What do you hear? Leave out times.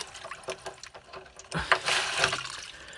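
Water splashing and running out of the open element port of an electric water heater whose tank was not drained, with scattered metal clicks from the element being handled.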